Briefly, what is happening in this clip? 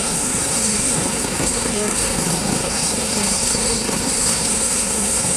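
Eurocopter EC135 air-ambulance helicopter running with its rotors turning, a steady rotor and turbine noise with a high whine.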